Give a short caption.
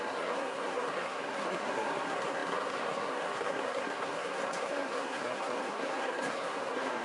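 Locomotive running, heard from inside its cab: a loud, steady mechanical drone with a constant held tone and no chuffing rhythm, and a few faint clicks in the later part.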